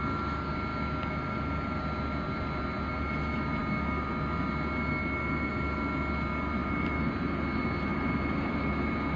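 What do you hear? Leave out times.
Helicopter in flight heard from inside the cabin: a steady, loud drone of engine and rotors with a steady high whine over it.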